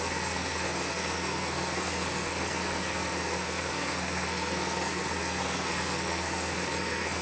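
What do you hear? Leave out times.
Steady mechanical whir of a film projector running as old home-movie footage plays, with an even hum and hiss and no changes.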